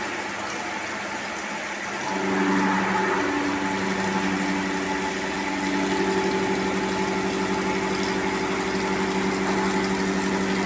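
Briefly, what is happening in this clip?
Angle-head milling cutter on a double-column CNC machining centre cutting a cast valve body under flood coolant: a steady machine hum with several low tones.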